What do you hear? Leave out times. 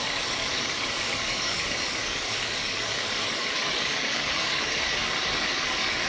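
Band sawmill blade cutting lengthwise through a teak beam: a steady rush of the cut with a constant high whine from the running band saw.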